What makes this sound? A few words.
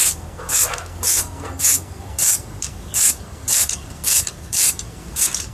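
spray can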